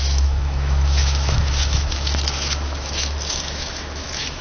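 Dry onion husks and dried tops crackling and rustling in quick, irregular strokes as onions are handled and twisted into a braid, over a low steady hum.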